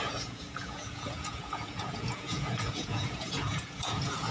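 Rottweiler eating dry kibble mixed with soft boiled liver and vegetables from a plastic bowl: faint, irregular crunches and clicks of kibble, with one sharper click about four seconds in.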